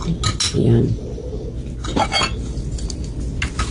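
Utensils clinking against plates and dishes as food is served, a handful of separate light clicks and clinks.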